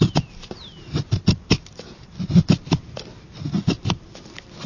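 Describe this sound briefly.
Knife blade shaving curls down a stick of wood to make a feather stick.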